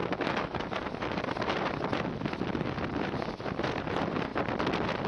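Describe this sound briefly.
Wind buffeting the microphone held out of a passenger train coach running at about 110 km/h, over the steady running noise of the wheels on the rails, with frequent short clicks and knocks.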